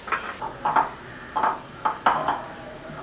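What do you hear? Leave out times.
A hand mixing paneer strips into a thick wet masala paste in a ceramic bowl: irregular soft squishes and light taps of fingers and paneer against the bowl.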